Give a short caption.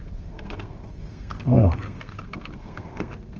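Typing on a computer keyboard: irregular runs of keystrokes.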